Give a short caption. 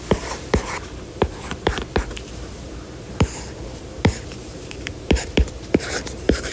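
Stylus tip writing on a tablet's glass screen.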